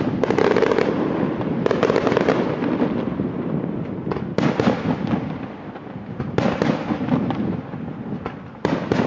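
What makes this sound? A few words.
fireworks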